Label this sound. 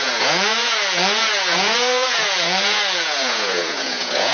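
chainsaw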